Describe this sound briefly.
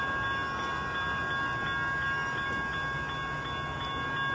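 Railroad grade-crossing bell ringing steadily while a Metra diesel locomotive approaches.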